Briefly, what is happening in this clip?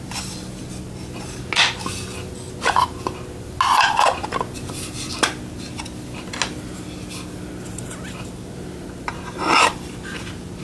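Small wooden box being handled: a scatter of light wooden clicks and knocks as its cleated lid is lifted and fitted, with a couple of quick clusters of taps.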